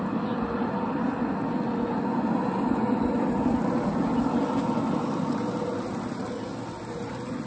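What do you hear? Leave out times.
G scale model electric locomotive and coaches rolling along garden railway track.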